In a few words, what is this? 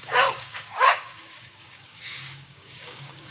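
dog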